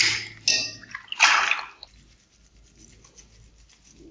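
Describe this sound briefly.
Blanched potato wedges being swished by hand in a metal mesh strainer set in a bowl of water: separate bursts of splashing, dripping and soft squishing with short quiet gaps, and water running off as the strainer is lifted out.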